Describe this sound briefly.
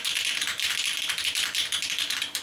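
Fast, continuous typing on a TGR Jane V2 ME custom mechanical keyboard: O-ring mounted, polycarbonate plate, lubed and filmed polished Cherry MX Brown tactile switches (an MX Black on the spacebar), and GMK doubleshot ABS keycaps. The keystroke clacks come in a dense stream with a few short pauses.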